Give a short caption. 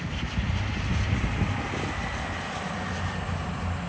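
CrossCountry Voyager diesel multiple unit passing at speed: a steady drone from its underfloor diesel engines under a rush of wheel and air noise.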